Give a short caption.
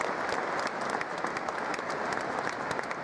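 A large audience applauding steadily, many hands clapping at once in a big stone hall.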